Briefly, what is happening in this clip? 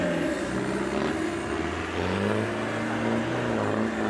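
Modified off-road competition 4x4's engine revving hard under load as it climbs a muddy slope, its pitch rising and falling with the throttle, with a high whine wavering above.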